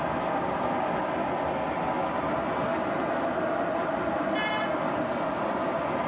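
Steady, loud traffic and street noise with a short vehicle horn toot a little past two-thirds of the way through.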